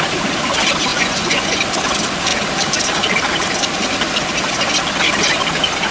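Food cooking on the stove: a steady sizzle with small crackles and bubbling.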